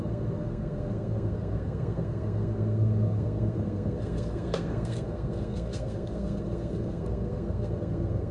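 A sealed, shrink-wrapped vinyl record sleeve being handled and turned over: the plastic wrap crinkles and crackles in a run of short clicks from about three and a half seconds in to near the end. Under it is a steady low rumble of room noise.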